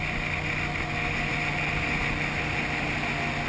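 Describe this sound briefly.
V8 engine of a tunnel-hull jet boat running.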